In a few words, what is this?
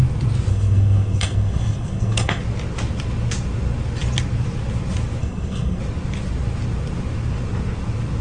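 card holder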